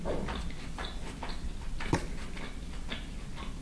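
Close-miked chewing with soft wet mouth clicks, and one sharper click about two seconds in.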